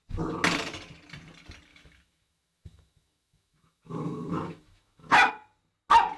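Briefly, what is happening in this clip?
Eight-week-old Old English Sheepdog puppy giving a handful of short, sharp barks and growls, with pauses of silence between them.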